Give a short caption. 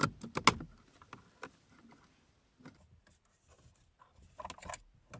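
Plastic center console trim and its fasteners on a Toyota RAV4 being worked loose with hand tools: irregular clicks, taps and short rattles, with a few sharper knocks and brief scrapes.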